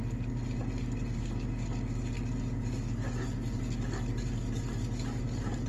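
Wire whisk beating pancake batter in a ceramic bowl, with soft stroking and scraping, over a steady low mechanical hum that is the loudest sound throughout.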